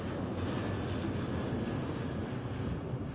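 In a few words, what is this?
jet airliner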